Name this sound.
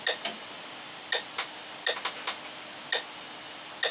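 microcomputer trainer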